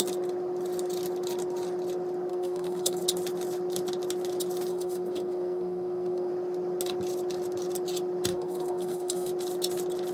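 Gummy candies on a plastic stick rolled and pressed in sugar powder in a plastic tray: light, irregular crackling and small clicks of sugar grains and plastic, thinning out briefly about halfway through when the stick is lifted. A steady low hum runs underneath.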